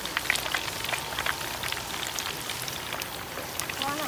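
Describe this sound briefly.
Hot oil crackling and popping as food deep-fries in a basket, a dense patter of small pops.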